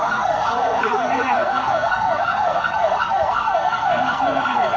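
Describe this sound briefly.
Ambulance siren sounding continuously in a fast, rapidly rising-and-falling yelp.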